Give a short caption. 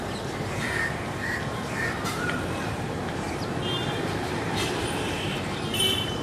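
Crows cawing several times, the calls spread through, over a steady low background noise.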